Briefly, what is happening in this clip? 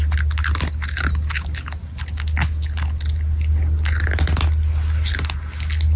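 A cat crunching dry kibble eaten from a person's palm: faint, irregular crunches and clicks of chewing.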